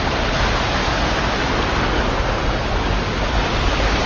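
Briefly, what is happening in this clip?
Shallow river water rushing steadily, an even hiss of flowing water.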